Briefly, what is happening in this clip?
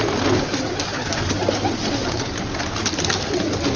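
Domestic pigeons cooing: many short, low coos overlapping continuously, with a few sharp clicks.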